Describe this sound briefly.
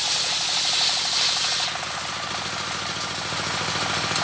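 Homemade circular sawmill running: a single-cylinder stationary diesel engine clattering steadily while driving a circular saw blade that rips waru-wood planks. The high cutting noise swells and fades several times as boards are fed through the blade.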